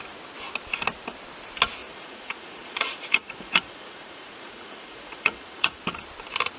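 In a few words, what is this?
clicking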